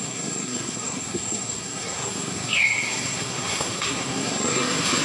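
Outdoor ambience: a steady high-pitched insect whine, one short squeak falling in pitch about two and a half seconds in, and a low hum that grows louder over the last couple of seconds.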